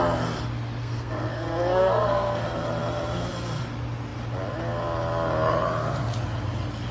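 Serval growling over a piece of raw meat, a food-guarding growl: three drawn-out growls, the middle one rising and falling in pitch, over a steady low hum.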